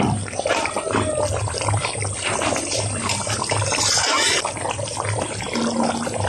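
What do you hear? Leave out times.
Chicken curry boiling in water in an open pot, a steady bubbling noise, with several sharp clinks of a utensil against the pot. The curry is nearly cooked.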